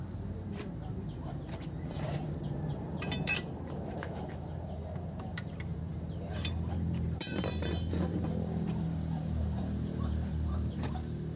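Scattered metal clinks and taps from a Suzuki Multicab's CV joint axle being worked into place by hand. The loudest clinks come about three and a half and seven and a half seconds in, over a steady low hum.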